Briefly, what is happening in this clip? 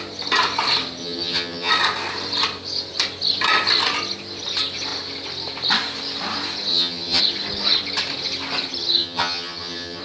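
Mason's trowel scraping mortar and knocking concrete blocks into place on an oven dome: a run of short scrapes and taps.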